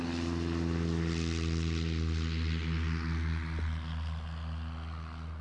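A propeller-driven light aircraft's piston engine running at a steady pitch. A rushing hiss swells about a second in and slowly eases off toward the end.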